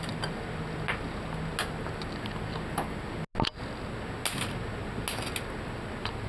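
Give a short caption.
Irregular sharp clicks and knocks from a handheld camera being moved about.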